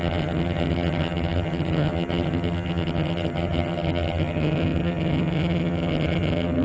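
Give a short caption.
Aussie Racing Car's Yamaha 1.3-litre four-cylinder motorcycle-derived engine under hard load on track, heard from inside the cockpit over steady wind and road noise.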